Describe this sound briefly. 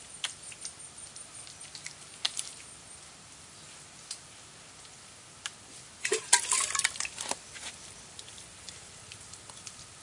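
Wet cement mortar being pressed and smoothed on by gloved hands: irregular small scrapes, slaps and clicks.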